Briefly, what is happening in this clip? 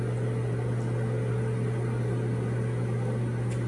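Steady low electrical hum with an even hiss over it, from an appliance left running as background noise.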